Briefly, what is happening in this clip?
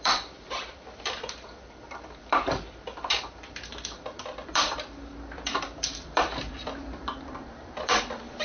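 Side cutters snipping off the excess leads of newly fitted capacitors on a circuit board.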